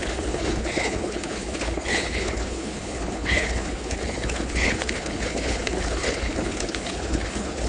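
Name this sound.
bicycle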